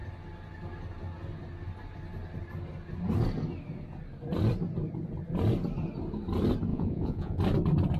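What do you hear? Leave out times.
Donzi speedboat's supercharged inboard engine running on its trailer, fed by a garden hose.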